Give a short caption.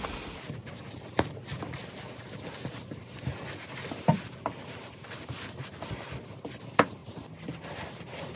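Soft rustling and scraping of giant chunky yarn being pulled through stitches by hand, with a few sharper taps scattered through.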